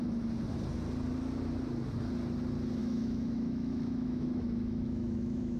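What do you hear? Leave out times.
ATV engine running at a steady speed while the quad rides along a muddy trail, its pitch easing off briefly a couple of times.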